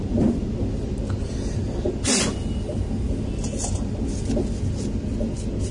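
Bench handling noise from a laptop hard drive and its removed circuit board, with one sharp knock about one and a half seconds in, over a steady low hum. Near the end come a few soft, scratchy strokes of a brush sweeping the board.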